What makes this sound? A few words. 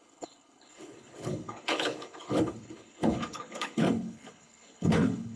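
metal latch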